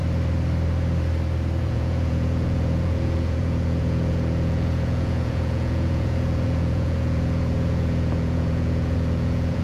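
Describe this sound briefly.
Piper Turbo Arrow's turbocharged six-cylinder engine and propeller droning steadily at climb power, heard inside the cabin.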